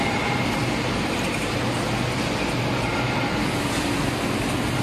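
Steady machinery drone with a constant low hum and a faint high whine, the background running noise of a factory workshop.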